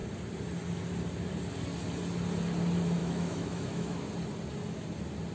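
Outdoor road traffic noise with a motor engine's drone that grows louder toward the middle and then fades, as a vehicle passes.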